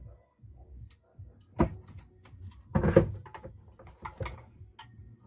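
Clicks and knocks of hands working on the plastic housing of a Karcher NT 70/2 vacuum cleaner while the wire terminals are pulled off its motor. There is a sharp knock about one and a half seconds in and a louder cluster of knocks about three seconds in.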